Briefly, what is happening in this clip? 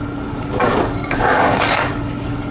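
A terracotta clay pot set down on a plastic tray and shifted.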